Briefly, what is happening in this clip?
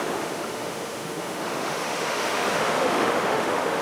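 Sea waves washing onto a shore.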